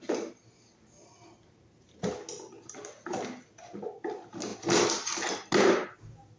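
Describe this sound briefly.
Irregular small clicks, taps and scrapes of hands and tools working the mounting hardware of a wall light fixture.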